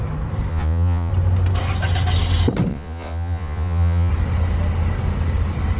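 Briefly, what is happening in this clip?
Grocery items being set down and shifted in a car's cargo area: repeated knocks and scraping over a steady low rumble.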